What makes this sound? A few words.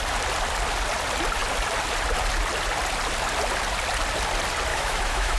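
stream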